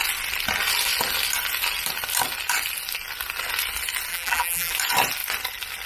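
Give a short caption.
Chicken skewers and onion sizzling in a frying pan over a small wood-burning camp stove. The hiss swells and fades.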